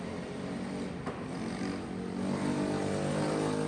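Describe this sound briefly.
Motor vehicles passing on a street, their engines rising and falling in pitch as they come and go.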